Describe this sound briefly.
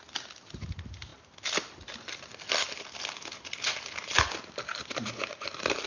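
Foil wrappers of 2018 Diamond Kings baseball card packs being torn open and crinkled by hand, in irregular bursts of crackling with short lulls between.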